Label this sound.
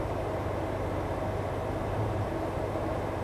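ambient noise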